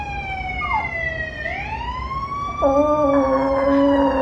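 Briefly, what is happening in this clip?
An emergency-vehicle siren.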